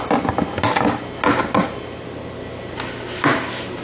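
Handling noise on a Califone 1455K record player's case: a quick run of clicks and knocks, then a single sharper knock about three seconds in as the lid is swung over.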